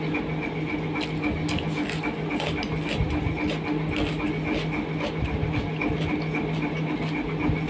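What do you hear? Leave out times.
A steady low hum with a regular pulse, under scattered soft clicks and smacks of eating by hand: fingers mixing rice and curry on a steel plate, and chewing.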